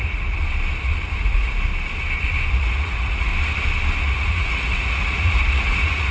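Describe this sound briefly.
Wind rushing over a camera mounted outside a moving vehicle, with a steady low rumble of wind buffeting and road noise.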